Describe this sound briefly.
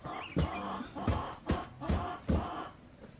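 Chopping with a blade.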